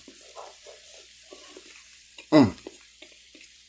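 Metal spoon stirring cooked dirty rice in a nonstick skillet: faint, irregular soft scraping and clicks. About two and a half seconds in, a short hummed "mm" of approval.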